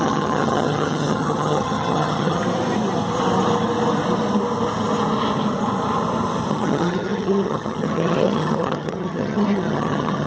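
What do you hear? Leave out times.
Military helicopter flying overhead, its rotor and engine heard as a steady drone under the chatter of a crowd's voices.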